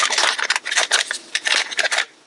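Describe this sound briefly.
Metal parts of a gear lever and its shift housing clicking and scraping while being fitted together by hand, in irregular bursts with short pauses.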